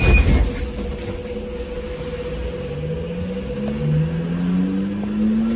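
Inside a Sinara-6254 trolleybus: a high beep stops with a thump in the first half-second. From about two and a half seconds in, the electric traction drive whines rising steadily in pitch as the trolleybus accelerates away, over a steady hum and low rumble.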